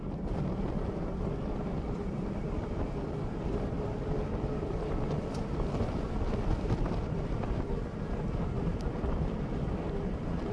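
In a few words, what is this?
tram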